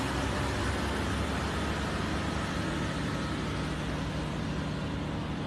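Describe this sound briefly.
Road traffic noise.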